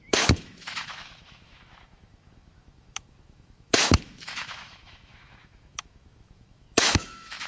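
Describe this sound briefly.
Suppressed LWRC REPR .308 rifle with a SIG SRD 7.62 titanium suppressor firing supersonic ammunition.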